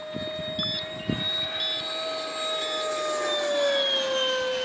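Electric ducted fan of a model L-39 jet (90 mm Wemotec Midi Fan driven by an inrunner motor) whining at a steady high pitch as the plane flies past. The pitch falls a little over the last second or so.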